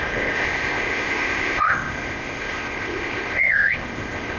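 Border collie giving short, high, bird-like chirping whines over the steady rush of a mountain stream: one quick rising squeal about two seconds in and a wavering whistle-like whine near the end. This chirping is the dog's way of demanding something, here to be taken along.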